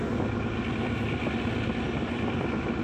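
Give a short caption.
Passenger river launch's diesel engines running steadily under way: an even, low, unbroken drone.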